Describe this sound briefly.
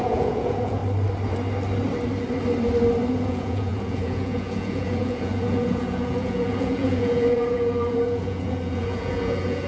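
Freight train's loaded container wagons rolling past on the rails in a steady, continuous rumble of wheels, with high squealing tones coming and going.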